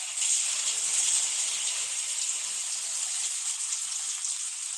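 Masala-coated anchovies deep-frying in hot oil: a steady, bright sizzling hiss.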